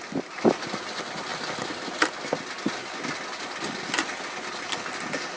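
Small metal parts being handled: about five light clicks and knocks, the loudest right at the start, over a faint steady hiss.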